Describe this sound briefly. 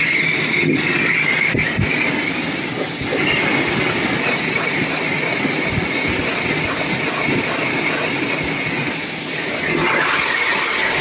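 High-pressure wand at a self-service car wash spraying water into the plastic interior of a portable fridge.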